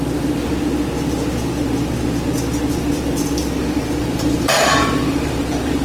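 A metal kitchen utensil strikes a glass mixing bowl once, about four and a half seconds in: a sharp clink with a short ring. Before it, faint light tapping of a wire whisk working flour through a sieve, over a steady low hum.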